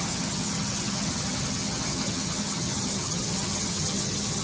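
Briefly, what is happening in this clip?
Pallmann Spider multi-disc floor sander running steadily across bare hardwood: a constant motor hum under the hiss of the sanding discs.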